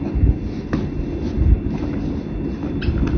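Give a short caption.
Vegetables being handled and laid onto a heaped metal tray: scattered soft knocks and clicks.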